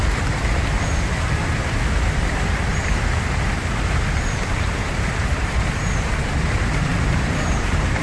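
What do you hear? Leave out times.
Steady rain with an even hiss and a low rumble underneath.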